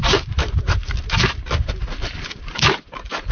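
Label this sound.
gravel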